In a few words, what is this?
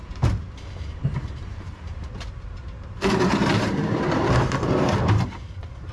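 roof tiles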